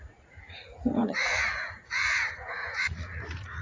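A bird calling twice: two short calls a little under a second apart, starting about one and a half seconds in.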